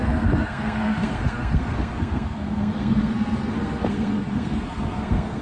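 Steady low engine rumble with a constant hum running through it.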